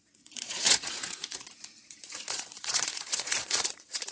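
Plastic bag from a model-kit sprue crinkling and rustling as it is handled, in irregular rustles starting about half a second in.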